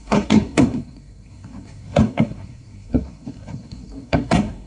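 Plastic retaining clips of a Honda City's rear bumper cover snapping loose as the bumper is pulled away from the body at its side: three quick snaps at the start, one about two seconds in, and two close together near the end.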